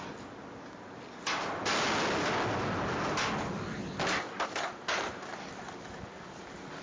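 Skateboard wheels rolling loud and harsh across a van's metal roof for about two and a half seconds, then three sharp cracks as the board and skater land on the pavement.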